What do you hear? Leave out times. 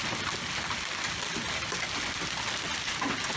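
Hail mixed with rain falling on a brick paver driveway and shrubs: a steady hiss dense with small sharp ticks of hailstones striking.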